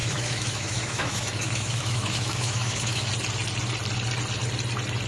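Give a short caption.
Pork adobo bubbling and sizzling steadily in a pan as it simmers in its sauce and its own rendered pork fat, over a steady low hum.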